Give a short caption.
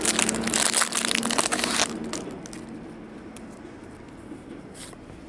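Foil and plastic trading-card pack wrapping crinkling loudly as it is opened and the cards are slid out.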